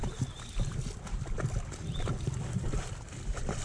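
Wind buffeting the microphone in an uneven low rumble, with scattered short knocks and scuffs mixed in.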